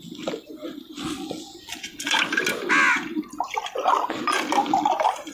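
Lassi ladled from a steel pail and poured into a glass: liquid pouring, with several sharp clinks of the metal ladle against the pail.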